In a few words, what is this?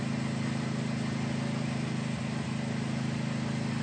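grinding mill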